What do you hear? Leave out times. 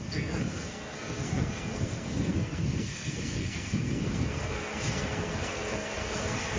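Heavy wind buffeting the microphone over a DR class 52.80 steam locomotive moving slowly and hissing steam from its cylinders.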